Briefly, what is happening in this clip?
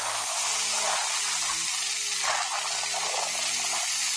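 Surf on a sandy beach: waves breaking and washing in as a steady, loud hiss.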